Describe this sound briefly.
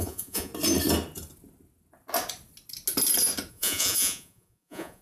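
Scrap aluminum pieces clinking and clattering against each other and the sides of a steel crucible as they are dropped in and packed by hand, in several short bursts.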